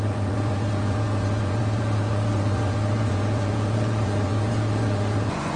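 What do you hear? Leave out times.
John Deere tractor's diesel engine running steadily under load while pulling a five-bottom moldboard plow, heard from inside the cab as a steady low drone.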